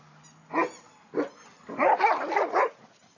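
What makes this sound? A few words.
dog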